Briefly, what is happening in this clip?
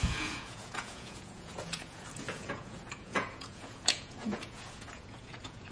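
Eating sounds of a person biting into a large slice of pepperoni pizza and chewing it.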